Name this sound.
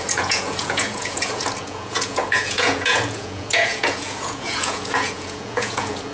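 stirring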